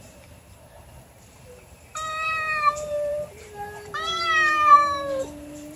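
Two domestic cats yowling at each other in a standoff. Two higher, drawn-out yowls come about one and a half and about three and a half seconds in, over a second, lower yowl that starts about halfway through and slides slowly down in pitch.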